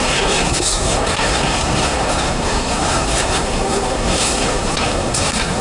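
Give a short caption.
A bicycle being ridden and pushed through deep snow: scattered crunches and knocks over a steady hiss.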